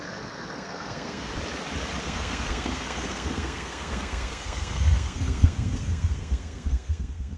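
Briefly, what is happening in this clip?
A small mountain stream running over rocks, a steady even rush of water.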